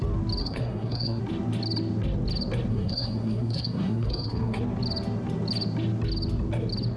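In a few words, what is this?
cricket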